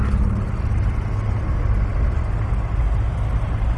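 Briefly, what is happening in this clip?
Tractor diesel engines running in a steady low rumble.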